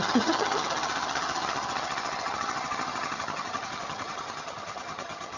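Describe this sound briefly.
3D-printed single-piston compressed-air engine with a cam-operated valve, running on a pressurised plastic bottle and spinning a propeller: a fast, even chugging of air puffs.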